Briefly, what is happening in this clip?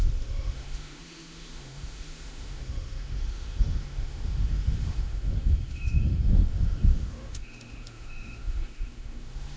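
Caterpillar 259D3 compact track loader working at a distance, its diesel engine rising and falling in pitch as the load changes, with low rumbling gusts over it.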